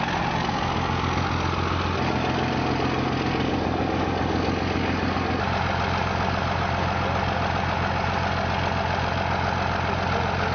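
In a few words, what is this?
diesel engine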